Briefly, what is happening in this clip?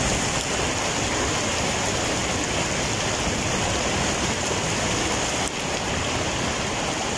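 Steady rain falling onto wet ground and running rainwater, a constant even hiss.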